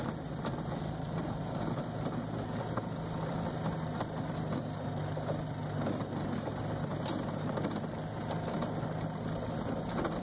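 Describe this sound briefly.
Golf cart driving along a dirt woodland trail: its motor gives a steady low drone throughout, with scattered knocks and rattles from the ride over the ground.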